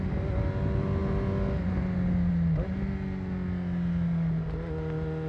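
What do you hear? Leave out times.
Motorcycle engine under way, its pitch rising and falling with the throttle, with several quick drops in pitch as it shifts gear, over a steady low rush of wind.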